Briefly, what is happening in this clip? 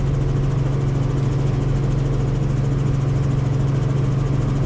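Helicopter in flight heard from inside the cabin: a loud, steady drone of engine and rotors with a strong low hum.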